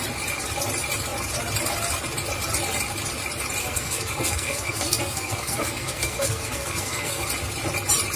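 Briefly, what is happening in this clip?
Steady trickle and bubbling of aquarium water, with a faint constant hum.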